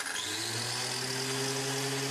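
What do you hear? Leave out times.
Small electric abrasive chop saw starting up and cutting through a strip of flat steel, the wheel grinding hard as it bites.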